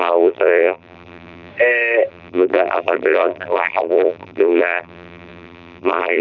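Speech: a voice talking in short phrases with brief pauses between them.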